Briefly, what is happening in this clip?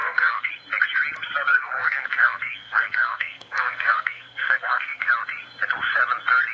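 Emergency Alert System broadcast voice reading a severe thunderstorm warning, heard through a small speaker with a thin, narrow sound over a steady low hum.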